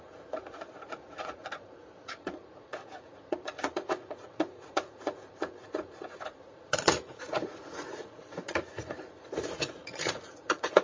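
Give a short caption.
Hard plastic housing of a Taurus vacuum cleaner being handled and pried apart.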